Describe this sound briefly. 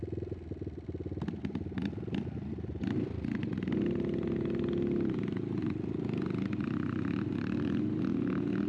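Small motorcycle engine revving hard on a dirt trail.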